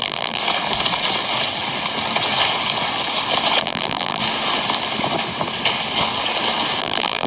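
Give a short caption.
A crowd of vultures fighting over a carcass: continuous noisy scuffling and wing flapping, with many sharp clicks and brief louder flare-ups of squabbling.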